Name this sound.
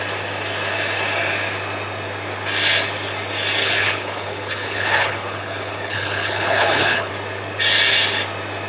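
wood lathe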